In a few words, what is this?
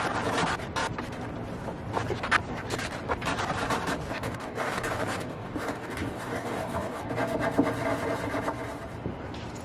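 scraping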